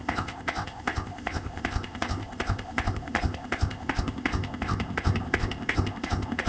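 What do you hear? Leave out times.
Lister JP1 (CS 9-1) single-cylinder, water-cooled stationary diesel engine running steadily, its exhaust beating in an even, regular rhythm.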